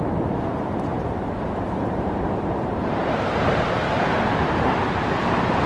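Lava lake churning in a volcanic crater: a steady, deep rumbling noise that swells louder and brighter about three seconds in as the lava surges and splashes up.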